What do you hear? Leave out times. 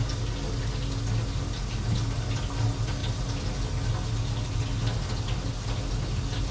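Water at a rolling boil in a large enamel stockpot, a steady bubbling full of small pops, with a steady low hum underneath; an octopus is being blanched in it.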